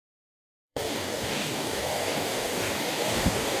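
Mountain runoff creek rushing over rocks, a steady wash of water noise that starts suddenly about a second in after dead silence.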